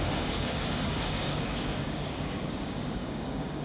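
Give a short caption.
Emirates Airbus A380-861's four Engine Alliance GP7200 turbofans at takeoff power, a steady jet roar with a low hum.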